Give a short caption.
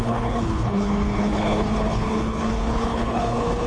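Peugeot 205 T16 Group B's mid-mounted turbocharged four-cylinder engine, heard from inside the cockpit. It is driven hard.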